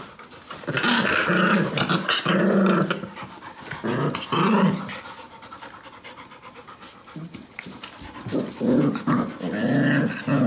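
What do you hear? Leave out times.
Puppies and a young dog panting and making play noises as they tussle, in several loud bursts with quieter gaps between.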